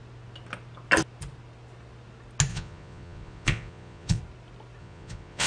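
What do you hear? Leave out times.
A few light knocks and taps.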